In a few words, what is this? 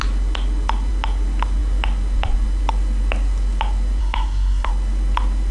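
mouth clicks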